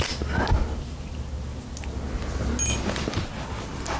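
A sharp click about a quarter second in, then a few faint knocks, from hands handling the induction coil and deflection tube apparatus on the table; a very short high squeak near three seconds, over a low steady hum.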